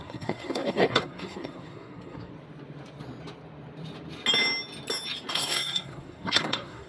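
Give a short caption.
Metal clinks and knocks of hand tools and parts as a steering tie rod end is worked free of the front steering knuckle.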